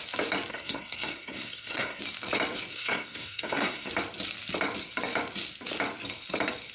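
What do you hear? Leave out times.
Sliced shallots with mustard and fenugreek seeds frying in hot oil in a metal pan: a steady sizzle full of quick little crackles, stirred with a spatula.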